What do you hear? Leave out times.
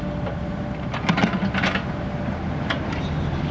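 Kubota mini excavator's diesel engine running steadily under load while digging, with repeated sharp clanks and knocks as the steel bucket strikes and scrapes through soil and rubble.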